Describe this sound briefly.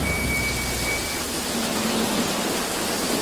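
Steady rain falling.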